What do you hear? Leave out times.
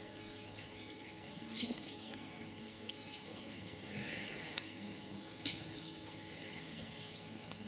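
Bush ambience: a steady high-pitched insect drone with scattered short bird chirps and a few sharp clicks or snaps.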